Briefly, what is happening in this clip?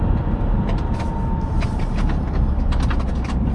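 Toyota GR Yaris driving, heard from inside the cabin.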